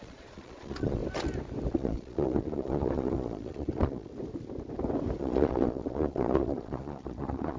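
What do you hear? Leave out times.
Wind buffeting a phone's microphone in gusts.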